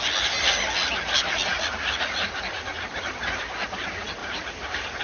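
A mixed flock of gulls, greylag geese and ducks on a lake calling over one another: a dense, unbroken chatter of many short overlapping calls.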